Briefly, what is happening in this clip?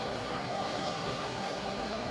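EMD GP30 diesel-electric locomotive running as it rolls slowly past: a steady rushing engine noise with a steady high whine through it.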